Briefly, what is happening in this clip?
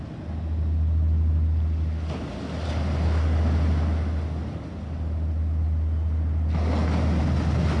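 Ocean surf washing on the rocks and beach, with wind on the microphone.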